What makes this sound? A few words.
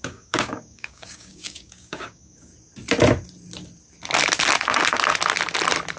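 plastic bag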